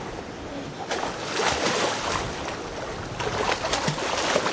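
Water splashing in a small swimming pool as a child swims and kicks, an uneven run of splashes.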